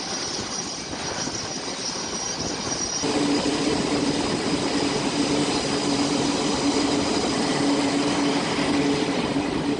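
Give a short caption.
Jet aircraft engines running on a carrier flight deck: a loud, steady rushing noise with a high whine.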